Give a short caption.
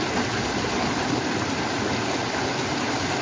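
Mountain stream rushing and splashing over boulders in small cascades, a steady, unbroken sound of fast-flowing water.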